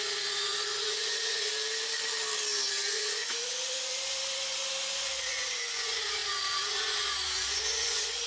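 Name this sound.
rotary tool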